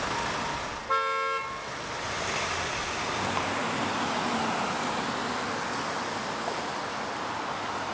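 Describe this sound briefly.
Steady city street traffic noise.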